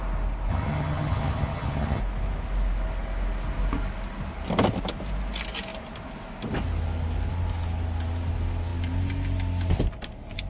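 Car running, heard from inside the cabin as it pulls in and parks: a steady low rumble with a few short rustles and clicks midway. A steady hum joins for about three seconds near the end and cuts off suddenly.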